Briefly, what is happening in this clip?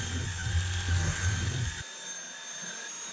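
Dyson cordless stick vacuum running with its mini motorised brush tool on fabric upholstery, a steady high motor whine.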